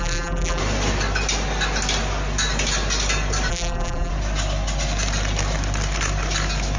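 Plastic bags packed with small microduct connectors crinkling and clinking as they are handled in a crate, in irregular crackling clicks, over a steady low hum from the packing machine.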